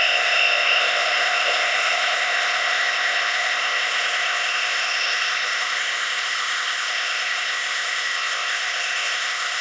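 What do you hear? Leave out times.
Revzen electric hand mixer running steadily at low speed, its beaters whipping egg batter and melted chocolate in a glass bowl.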